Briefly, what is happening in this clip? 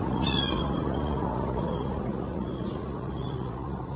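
Helicopter's low rotor-and-engine hum fading slowly into the distance.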